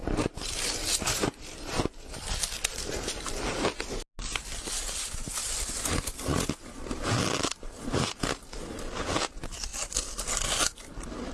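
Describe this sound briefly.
Close-miked crunching of coloured shaved ice being bitten and chewed, many crisp crunches in quick succession.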